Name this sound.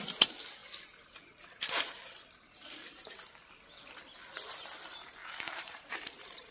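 rustling vegetation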